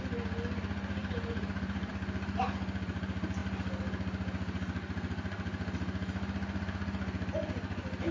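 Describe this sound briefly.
A motor running with a steady low hum and a fast, even pulse, unchanging throughout.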